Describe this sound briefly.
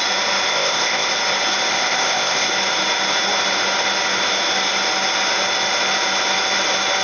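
The four 70 mm eleven-blade electric ducted fans of an RC Convair 880 airliner model running steadily.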